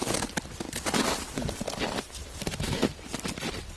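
Footsteps in snow: a person walking away at a steady pace, about two steps a second.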